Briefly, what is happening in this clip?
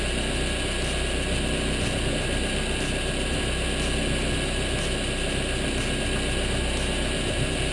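Boat engine running steadily at low, even revs, a constant hum, as the boat trolls slowly.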